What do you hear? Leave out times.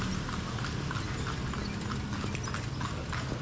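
Hooves of a kalesa's carriage horse clip-clopping in a steady, even rhythm on the street, over a steady low rumble.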